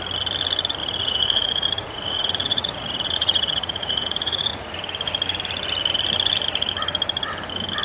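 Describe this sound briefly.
A frog chorus trilling without a break.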